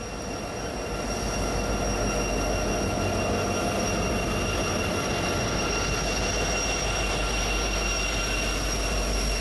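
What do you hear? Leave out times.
Empty coal hopper cars rolling by with a steady grinding rumble and thin, steady wheel squeal, broken by two short bursts of high hiss.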